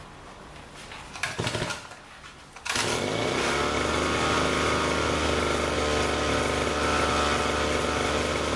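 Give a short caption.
A few knocks of handling.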